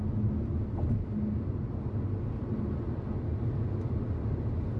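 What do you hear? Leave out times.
A car driving at highway speed: a steady low rumble of engine and tyre noise on the road.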